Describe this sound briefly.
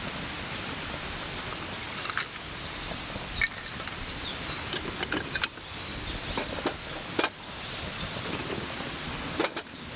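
Wood fire of sticks burning briskly in a folding steel Montbell Compact Fire Pit: steady crackling with scattered sharp pops.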